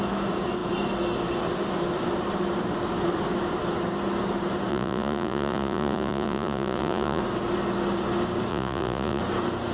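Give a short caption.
CPTM suburban electric multiple-unit train slowing to a stop at the platform and standing there, with a steady electric hum from its equipment over a constant rumble.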